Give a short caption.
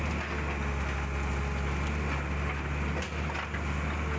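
Hydraulic excavator's diesel engine running steadily under load as it digs mud out of a ditch, with a higher hydraulic whine that comes and goes several times as the boom and bucket work, and a few faint knocks and crunches.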